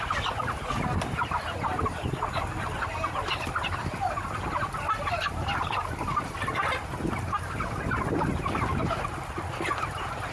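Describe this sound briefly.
A large flock of broiler chickens clucking and chattering, many short calls overlapping without pause.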